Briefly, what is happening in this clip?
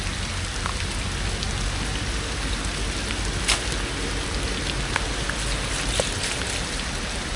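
Heavy rain pouring down, a steady hiss over a low rumble.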